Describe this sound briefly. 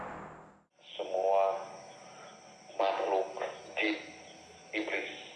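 A man talking in short phrases, with a steady high-pitched hiss behind him.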